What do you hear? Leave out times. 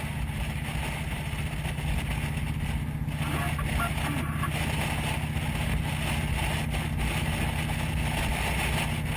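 Motorcycle engine running steadily at cruising speed, heard from on the bike, under a constant rush of wind noise.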